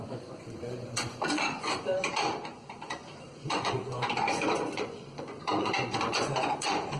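Clusters of sharp clattering clinks and knocks, like hard objects striking metal, in three bursts about one and a half, three and a half and five and a half seconds in, over faint background voices.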